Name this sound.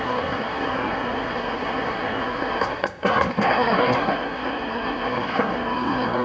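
television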